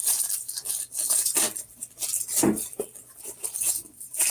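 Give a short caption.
Plastic packaging crinkling and rustling as a pack of top loaders is opened.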